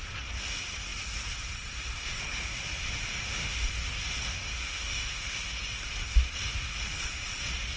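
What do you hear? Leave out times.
Kitesurfing on open water: wind buffeting the microphone with a deep rumble, over the hiss of the board skimming choppy water, with a few sharp thumps.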